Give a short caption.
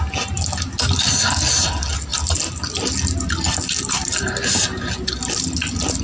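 Close-up wet eating sounds of rice and dal fry eaten by hand: fingers squishing the rice into the dal, and chewing with many small wet clicks and lip smacks.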